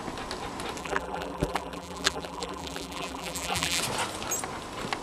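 Dog panting faintly, with scattered light clicks and a short burst of scuffling noise about three and a half seconds in.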